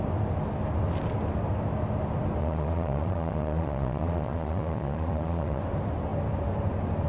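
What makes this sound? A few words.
bus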